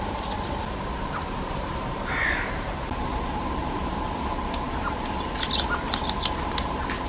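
Middle spotted woodpeckers pecking at peanuts strung on a tree trunk: scattered sharp taps, busier in the second half. About two seconds in, another bird gives one short, harsh call.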